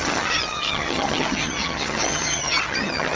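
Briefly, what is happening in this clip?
A flock of gulls calling, many short calls overlapping and sliding up and down in pitch.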